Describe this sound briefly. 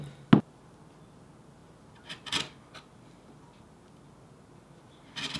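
Soft-faced mallet tapping an oak marking gauge.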